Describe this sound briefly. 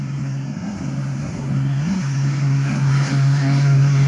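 Cessna 210 Turbo Centurion's turbocharged six-cylinder engine and propeller at high power on its take-off run, growing louder as it approaches.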